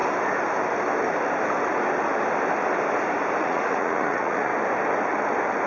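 Water jetting from a hose laid over a sandbag flood wall and splashing into standing floodwater, a steady rushing splash that does not change. The hose is pumping water out from behind the barrier.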